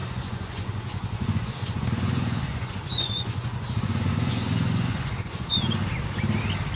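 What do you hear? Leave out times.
Short, high chirps and calls of a juvenile oriental magpie-robin (kacer), scattered throughout, over a low engine drone that swells and fades several times.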